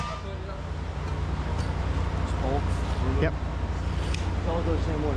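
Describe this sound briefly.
Scrap metal being unloaded onto a steel platform scale.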